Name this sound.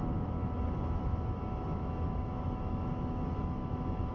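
outboard motor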